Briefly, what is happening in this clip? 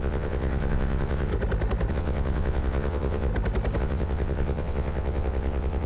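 Rotor blades chopping steadily and rapidly over a low hum, with no change in pace or loudness.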